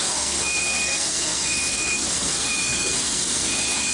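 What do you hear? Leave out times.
Steady hiss and a thin high whine from a stationary locomotive's running equipment, with a few sharp metallic clicks as the brake-hose couplings between locomotive and coach are handled.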